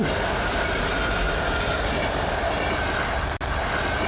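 Passenger train of coaches passing close by, a steady rolling rumble of wheels on rail with a faint steady wheel hum. It cuts out for a moment about three and a half seconds in.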